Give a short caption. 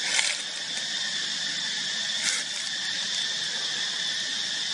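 Steady, high-pitched outdoor insect chorus.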